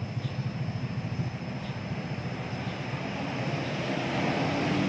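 A steady low mechanical drone in the background, with a faint steady high whine above it.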